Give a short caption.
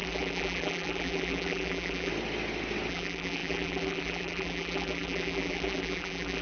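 Tractor-driven portable band sawmill cutting a log: the tractor engine runs steadily while the freshly fitted band blade saws through the wood.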